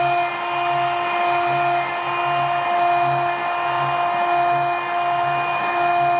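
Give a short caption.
CNC engraving machine's spindle running with a steady high whine as its fine engraving bit cuts a brass workpiece. A rhythmic low pulsing and short rising-and-falling tones come and go as the axes move the cutter along the design.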